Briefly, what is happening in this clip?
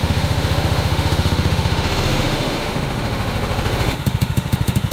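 Go-kart's small engine idling with a steady, fast putter.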